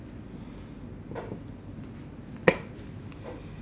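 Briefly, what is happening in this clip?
Blitz chess moves: wooden chess pieces set down on the board and the chess clock's button pressed.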